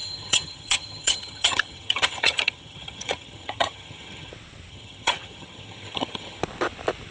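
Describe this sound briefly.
Kindling being split with a knife.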